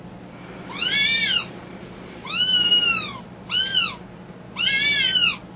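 Eurasian eagle-owl scolding with four squealing, meow-like calls, each rising and then falling in pitch, as a hard chew ring is tugged from her beak.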